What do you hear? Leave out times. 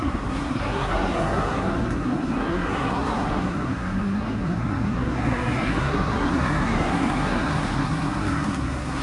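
Steady road traffic noise, with vehicles running and slow swells as they pass.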